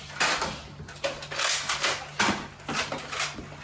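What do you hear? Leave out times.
Nerf foam-dart blasters firing, with darts striking walls and doors: an irregular string of sharp clicks and thuds.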